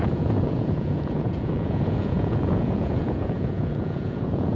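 Small wooden fishing boat under way through choppy sea: its engine running steadily and water rushing past the hull, with heavy wind noise on the microphone.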